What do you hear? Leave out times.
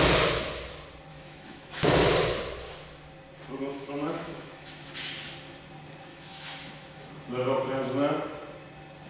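Roundhouse kicks striking a handheld kick shield.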